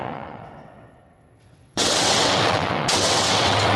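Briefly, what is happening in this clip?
Gunshots from a Glock 17 9mm pistol in an indoor range, each ringing with a long echo.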